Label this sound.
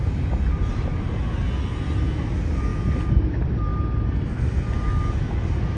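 reversing alarm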